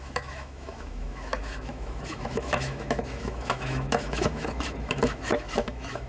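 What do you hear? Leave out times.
Metal spoon scraping and clicking against the inside of an emptied plastic yogurt pot.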